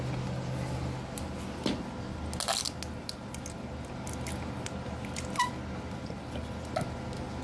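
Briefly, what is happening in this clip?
A plastic ketchup squeeze bottle being handled and squeezed onto a metal oven tray: a few sharp clicks and clacks, two of them ending in a short falling squeak, over a faint steady hum.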